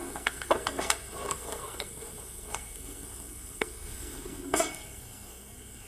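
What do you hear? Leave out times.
Scattered metal-on-metal clinks and taps, as tools or parts knock against the truck's gearbox and bell housing.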